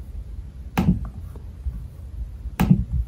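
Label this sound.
touchpad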